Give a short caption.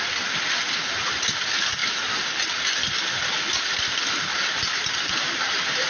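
Power looms running, a dense, steady clatter of many quick mechanical strikes over a loud hiss.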